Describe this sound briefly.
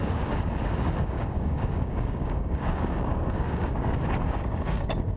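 Wind noise from the airflow of a flying hang glider buffeting a camera mounted on the glider: a loud, steady rush that eases slightly in the last moment.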